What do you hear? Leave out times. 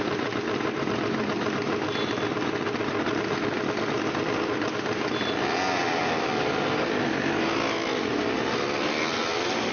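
Small car and motorcycle engines running loudly inside a wooden well-of-death drum.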